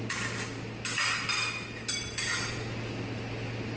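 Steel epee blades clashing and scraping against each other in a bout: a quick run of about six metallic contacts, some with a short ring, within the first two and a half seconds.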